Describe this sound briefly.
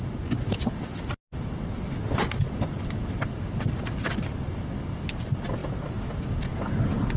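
Scattered light clicks and taps as a disassembled GoPro Hero5 Session camera's housing and circuit board are handled.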